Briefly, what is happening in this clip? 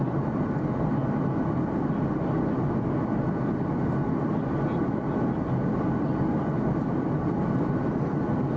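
Steady roar of an airliner cabin in flight: engine and airflow noise heard from inside by the window, unchanging throughout, with a faint steady whine above it.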